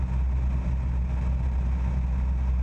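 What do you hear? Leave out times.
Light aircraft's piston engine droning steadily in flight, mixed with airflow noise over an outside-mounted camera.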